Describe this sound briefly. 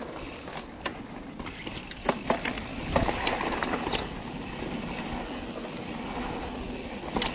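Mountain bike riding down a rough dirt trail: steady tyre and drivetrain noise with the bike rattling, and several sharp knocks as it hits rocks and roots.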